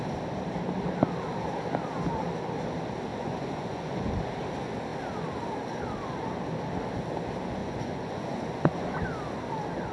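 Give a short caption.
Hurricane eyewall wind and driving rain making a steady rushing roar.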